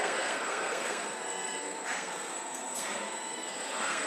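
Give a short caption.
Body-shop machinery in a car factory: industrial robot arms and clamping fixtures working on a car body shell. It is a steady mechanical din with metallic squeals and whines that rise and fall.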